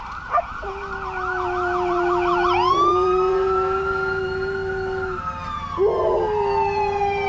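Ambulance siren in a fast yelp for about three seconds, then switching to a slow rising-and-falling wail, while a husky howls along in long, steady notes beneath it, pausing briefly about five and a half seconds in before starting a second howl.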